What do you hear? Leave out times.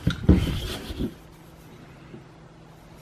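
Handling noise from the opened housing of a pedestrian call button being picked up and turned over: scattered clicks and rubbing.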